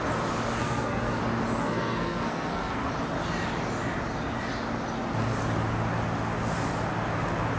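Steady low mechanical hum over a broad rushing noise, the hum growing a little louder about two-thirds of the way through.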